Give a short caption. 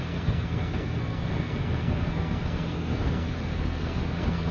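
Motorcycle engine running steadily while under way, with wind rushing over the microphone.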